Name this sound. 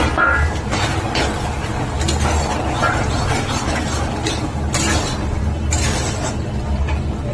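stirring spatula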